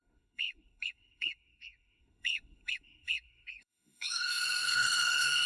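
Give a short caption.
Marmot calling: eight short, sharp chirps in two groups of four.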